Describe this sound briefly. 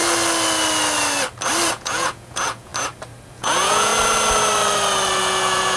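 Cordless drill run in short stop-start pulls, drilling into a hand-carved lure body and driving screw-in eyes into it. On the longer runs the motor's pitch sinks as it loads up and the eye screws home.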